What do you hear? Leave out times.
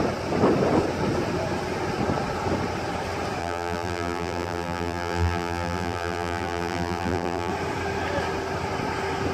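Truck-mounted mobile crane's diesel engine running steadily under load as it hoists an excavator.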